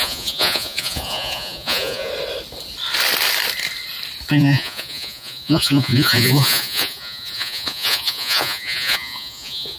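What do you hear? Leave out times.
Hand squeezing and mixing a pile of shredded food on a banana leaf.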